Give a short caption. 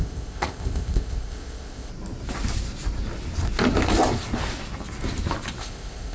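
Scattered light clicks and rustling.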